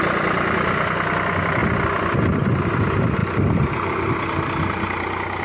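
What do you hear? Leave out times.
Eicher 485 tractor's three-cylinder diesel engine running steadily under load as it pulls a tine cultivator through the soil.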